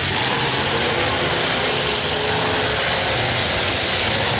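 Engines of many demolition derby cars running and revving together, a steady loud din without any single crash standing out.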